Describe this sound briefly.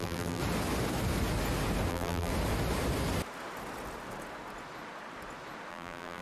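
Muddy river in flood rushing past, a loud, steady rush of water.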